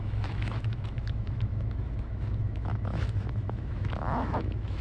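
Steady low wind rumble on the microphone, mixed with street traffic noise. A few short clicks run through it, with a brief rustle about four and a half seconds in.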